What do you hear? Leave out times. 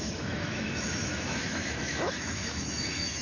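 Norfolk Southern freight cars rolling past close by, a steady, loud rumble of steel wheels on the rails.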